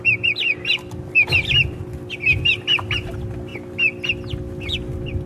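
Young chicks peeping: short, high chirps in quick runs of two to four, repeated throughout.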